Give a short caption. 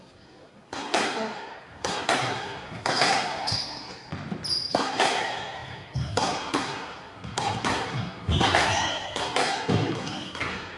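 Squash rally.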